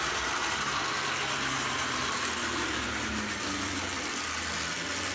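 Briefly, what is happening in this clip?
HO scale model locomotive running along the track under DC track power.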